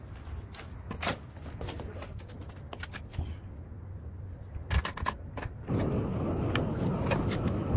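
Steel mason's trowel scraping and clinking against mortar in a plastic tray and on clay brick, in a string of sharp clicks. About two-thirds in, a steady low rumble comes up beneath it, with a few heavy low thumps near the end.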